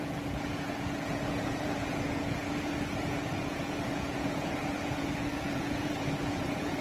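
Indoor blower of a home heat pump system running steadily: even airflow noise with a constant low hum.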